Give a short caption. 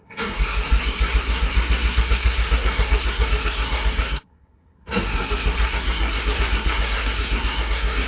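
Mazda RX-7 FC's 13B rotary engine being cranked by its starter in about five long tries with short pauses between, pulsing evenly but not catching. The battery is running down.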